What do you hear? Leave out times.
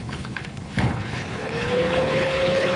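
Multipro MIG/MMA/TIG 160A-SC inverter welder powering on.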